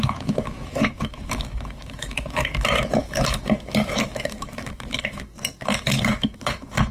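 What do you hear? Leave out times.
Hands rummaging through a wooden bowl full of plastic markers and pens, the barrels clicking and clattering against each other in a dense, irregular stream.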